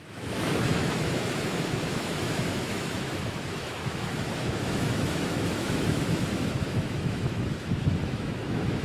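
Steady rush of ocean waves and surf that fades in over the first second and cuts off abruptly at the end.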